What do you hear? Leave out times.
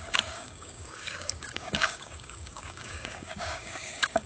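Large kitchen knife cutting cooked beef tripe and intestine on a wooden chopping block, the blade knocking on the wood at uneven intervals, about half a dozen times.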